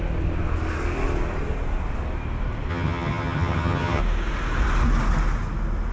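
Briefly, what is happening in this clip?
A car passing on a residential street.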